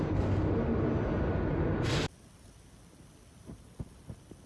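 Steady hiss of workshop background noise with a faint low hum, cut off abruptly about two seconds in. Near silence follows, with a few faint ticks.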